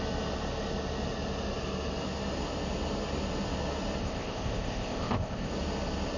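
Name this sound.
turbine engine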